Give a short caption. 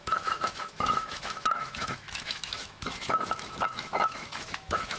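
Round stone pestle grinding and knocking on a flat stone mortar (batu lado), crushing dried anchovies into wet chili paste.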